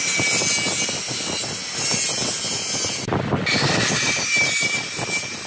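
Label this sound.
circular saw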